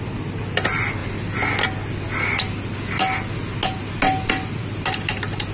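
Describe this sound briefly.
Metal clinks and taps of a socket and L-shaped box spanner being fitted onto the gear-shifter nuts of a dismantled auto-rickshaw two-stroke engine: a dozen or so sharp clicks at uneven intervals, with a few soft scrapes between them.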